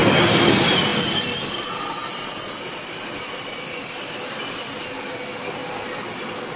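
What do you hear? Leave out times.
TGV Euroduplex double-deck high-speed train passing close by: a steady loud rush of wheels and cars on the rails.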